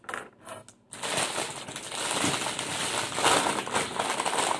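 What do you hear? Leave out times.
Loud crackling rustle close to the microphone.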